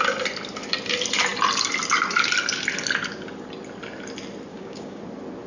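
A shaken margarita poured from a stainless steel cocktail shaker through its strainer into a glass of ice: liquid splashing over the ice for about three and a half seconds, then dying away to a faint trickle.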